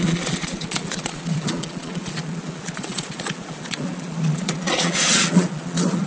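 Small plastic and metal camp-kitchen items being handled and lifted out of a stainless steel camp cup: scattered light clicks and rattles, with a short rustle a little past four and a half seconds in.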